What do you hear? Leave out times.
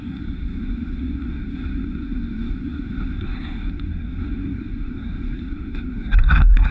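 Ski-Doo snowmobile engine running on the move, its pitch rising and falling with the throttle.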